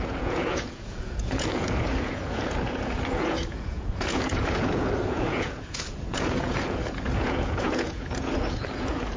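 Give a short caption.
Specialized Enduro mountain bike riding fast down a dirt freeride trail: tyres rumbling over the ground and wind on the camera microphone, with sharp knocks and rattles from the bike on bumps and landings.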